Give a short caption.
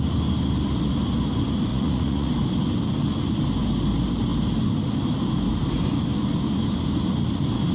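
Steady rumble and hiss of machinery around a parked airliner on an airport apron.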